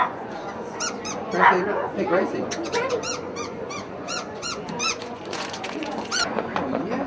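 Squeaky toy squeezed over and over, a string of short, high squeaks that each bend up and down, about two a second, to draw a Yorkshire terrier's attention for a photo.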